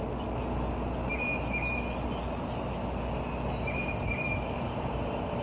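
A high whistled call, a held note broken by a quick dip, heard twice about two and a half seconds apart over a steady low outdoor rumble.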